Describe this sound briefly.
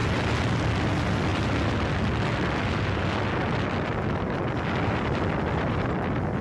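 Small go-kart engine running as the kart drives along the street, with heavy wind buffeting the microphone.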